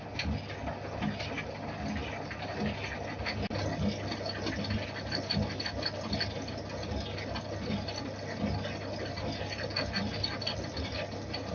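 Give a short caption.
Metal shaper running and planing steel angle iron.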